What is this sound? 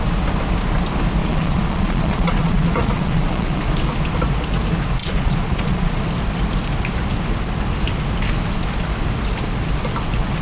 Soundscapes > Urban
Early morning rainfall recorded in an urban area of Leicestershire, England.
morning, raindrops, weather, drops, downpoor, rainfall, terrential, drips, rain, raining, shower